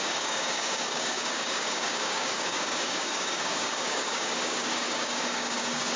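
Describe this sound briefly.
Steady hum and rush of factory machinery running on a shop floor lined with presses.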